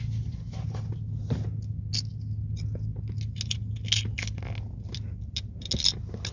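Fingers handling and prying at a miniature plastic syrup-bottle toy, giving scattered small plastic clicks and scrapes. A steady low hum from the car runs underneath.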